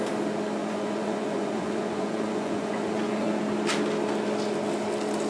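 Steady electric hum of the Grainfather's recirculation pump running. A brief plastic rustle or tap comes about four seconds in.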